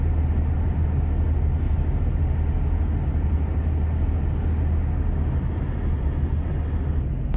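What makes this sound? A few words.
car interior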